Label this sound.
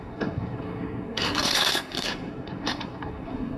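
LEGO bricks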